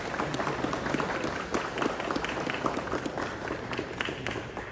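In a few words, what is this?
applause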